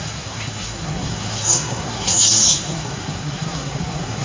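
A few short, high-pitched animal calls, the loudest about halfway through, over a steady low hum.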